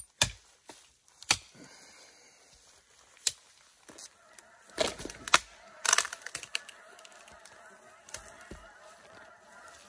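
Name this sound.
goose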